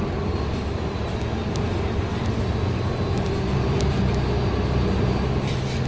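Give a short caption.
Cabin sound of a MAN NG363F articulated bus under way: the diesel engine and Voith DIWA D864.5 automatic gearbox running over a steady low rumble of road and body noise.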